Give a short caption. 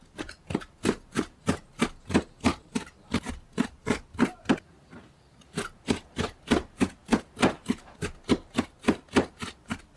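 Kitchen knife chopping sliced cucumber on a plastic cutting board. A few scattered taps come first.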